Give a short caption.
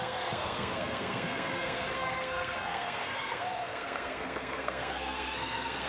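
A man's voice over the arena public-address system, drawn out and echoing through the rink, over steady crowd applause.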